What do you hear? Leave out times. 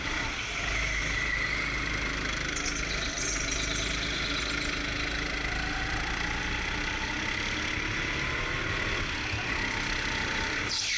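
Go-kart motor running and rising and falling in pitch through the corners, heard from on board the kart, with several short sharp noises along the way.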